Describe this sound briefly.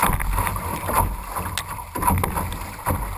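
Wind buffeting the camera microphone in uneven gusts, with choppy waves splashing and knocking against a canoe's hull as it is paddled through rough water.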